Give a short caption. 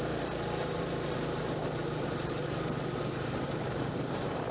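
Motorcycle engine running steadily while riding, its pitch shifting slightly with the throttle, with wind on the microphone.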